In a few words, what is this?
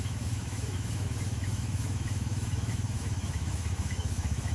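threshing machine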